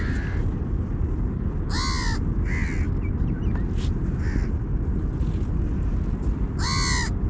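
Crows cawing: about six short, harsh caws, the loudest two about one and a half seconds in and near the end, over a steady low rumble.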